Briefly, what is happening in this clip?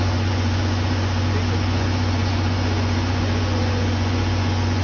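DE10 diesel-hydraulic locomotive's V12 diesel engine idling steadily with a deep, even hum.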